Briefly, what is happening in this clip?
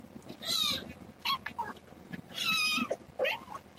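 Cat meowing.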